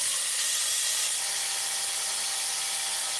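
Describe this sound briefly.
Electric blade coffee grinder: a short pulse.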